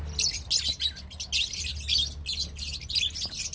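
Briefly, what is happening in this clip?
A group of lovebirds chattering: a dense, unbroken mass of high-pitched chirps and squawks from many birds calling over one another. A faint low hum runs underneath.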